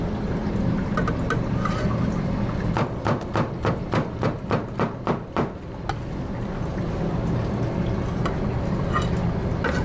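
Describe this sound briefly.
A knife chopping through a rolled egg omelette (gyeran-mari) onto a cutting board.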